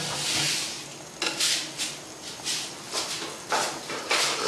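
Metal ladle stirring through a pot of simmering soup, in a series of short strokes over a steady hiss of bubbling.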